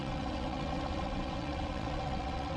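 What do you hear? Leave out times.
Motorcycle engine running steadily at cruising speed, with road and wind rumble.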